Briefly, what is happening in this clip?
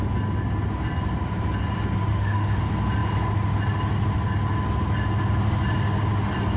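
BNSF diesel-electric freight locomotives passing close by with their engines running, under a steady low rumble.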